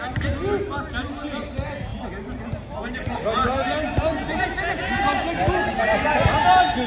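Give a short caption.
Players calling out to each other during five-a-side football, with occasional sharp thuds of the ball being kicked.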